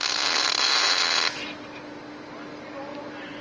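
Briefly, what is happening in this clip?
MIG welder arc crackling on steel as two tack welds are laid on a patch plate.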